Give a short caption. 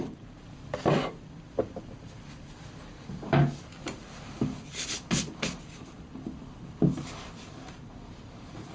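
A black watch presentation box being handled on a hard countertop and its lid opened: irregular knocks, taps and short scrapes as it is moved and gripped.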